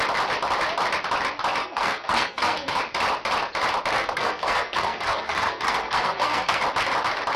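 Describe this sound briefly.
A group of people clapping fast and loud without a break, as encouragement for a performer.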